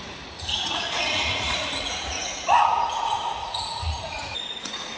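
Court shoes squeaking on the sports floor of a large indoor hall, with players' voices; about halfway through comes the loudest sound, a longer held tone of over a second.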